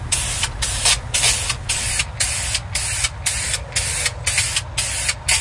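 Aerosol can of automotive filler primer spraying in short hissing bursts, about two a second, stopping right at the end.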